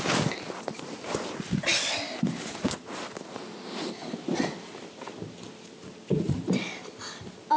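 Bumps, rustles and scrapes of a phone camera being handled and set down, with scattered short knocks and shuffling on a hardwood floor.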